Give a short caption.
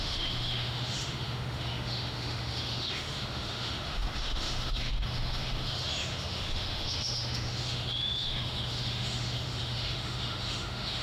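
House sparrows chirping continuously, many short repeated chirps, over a steady low hum.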